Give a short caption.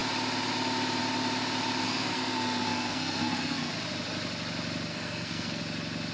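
BMW GS boxer-twin engine idling.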